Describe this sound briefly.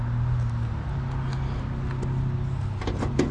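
Air-conditioner condenser buzzing with a steady low hum while its motor fails to start: the "death buzz", which the technician takes for a known fault, typical of a failed run capacitor.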